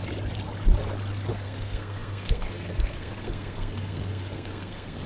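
Cold drinking water running and trickling steadily from an outlet. A sharp knock comes about half a second in, with a few fainter knocks after it.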